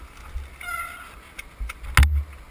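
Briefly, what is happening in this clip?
Suzuki 250 motocross bike engine revving up and down through the gears while riding, heard from a helmet camera. It eases off as the bike slows.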